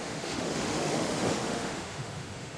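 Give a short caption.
Surf on a beach.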